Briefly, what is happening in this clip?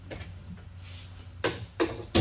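Scattered knocks and clunks of tools and parts being handled while a sidecar is fitted to a motorcycle, over a steady low hum.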